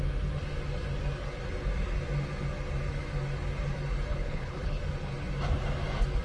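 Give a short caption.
Cog railway steam locomotive standing, with steam hissing steadily from around its cylinders over a low hum.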